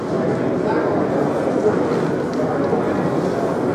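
Indistinct background chatter of many people talking at once, a steady hubbub of voices.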